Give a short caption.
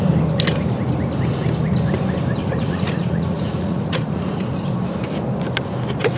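Knife blade picking and scraping at a square notch cut into a cane pole, giving scattered sharp clicks and scrapes, over a steady low hum.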